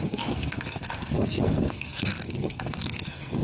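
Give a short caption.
Inline skate wheels rolling and scraping on asphalt, with irregular sharp clacks of a hockey stick blade knocking a puck back and forth during stickhandling.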